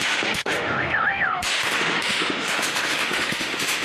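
A dense, rapid string of sharp cracks and pops from street clashes. About a second in, a brief warbling tone rises and falls three times over them.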